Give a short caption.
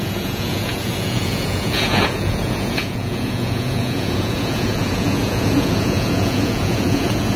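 Fiber laser cutting 22 mm steel plate with oxygen assist gas: a steady rushing hiss of the oxygen jet and burning steel at the cutting head.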